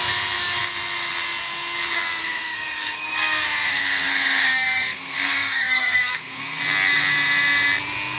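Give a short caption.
Electric rotary tool with a small cutting disc whining steadily, its pitch dipping each time the disc grinds against the steel pickup trigger lug on a motorcycle's magneto flywheel, cutting the lug down to change the ignition pulse. The grinding comes in many short passes.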